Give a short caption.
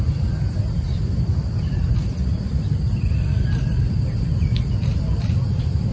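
Outdoor ambience.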